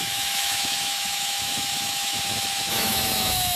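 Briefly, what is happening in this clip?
Angle grinder with a cutting wheel cutting welded-wire fencing.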